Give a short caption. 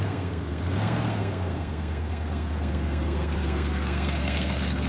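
A Toyota Tundra's engine idles loudly through an open exhaust, where its catalytic converters have been cut out.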